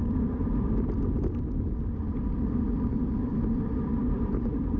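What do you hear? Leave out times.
Wind rushing over the microphone of a bicycle-mounted camera at racing speed: a loud, steady rumble that does not let up. A faint steady whine sits above it.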